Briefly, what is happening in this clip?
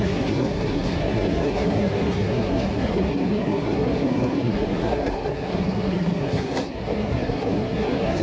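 Rear coach of a passenger train running along the track: a steady rumble of wheels on rails, with a click from the wheels now and then.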